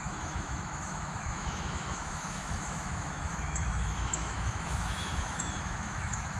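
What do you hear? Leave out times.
Outdoor field ambience: a steady high insect drone with short, high chirps scattered through it, over a low rumble of wind on the microphone.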